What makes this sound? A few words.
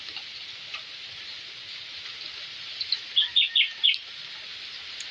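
bird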